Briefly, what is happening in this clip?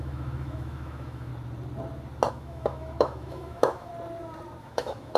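Metal spatula stir-frying squid and cucumber in a metal wok, with sharp, irregular clinks and scrapes as it strikes and sweeps the pan.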